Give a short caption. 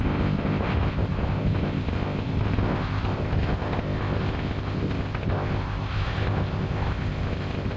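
Motorcycle riding at a steady speed: the engine running under a steady rush of wind over the microphone.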